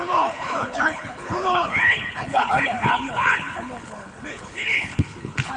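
Men's voices calling and shouting during a football match, with a single sharp knock near the end.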